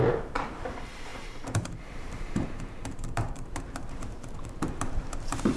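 Typing on a laptop keyboard: quick, irregular key clicks.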